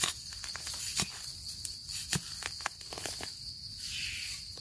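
A small metal trowel digging and scraping in soil and leaf litter: a run of short scrapes and knocks, the sharpest a little over one and two seconds in. A steady high insect drone runs underneath.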